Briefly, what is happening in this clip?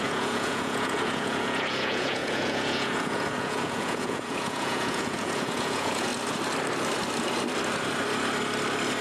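ATV engine running steadily while riding along a dirt trail, mixed with a steady hiss.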